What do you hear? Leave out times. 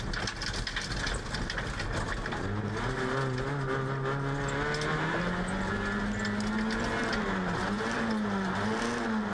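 VW Golf GTI 16V rally car's 16-valve four-cylinder engine heard from inside the cabin, revving hard on a gravel stage.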